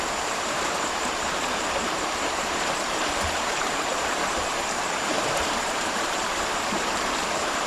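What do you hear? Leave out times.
Flowing river water running steadily, with a few soft knocks now and then.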